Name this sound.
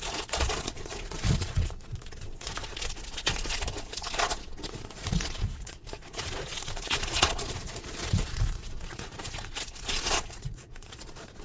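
foil wrapper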